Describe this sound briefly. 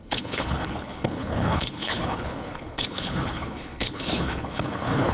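Rifle shots.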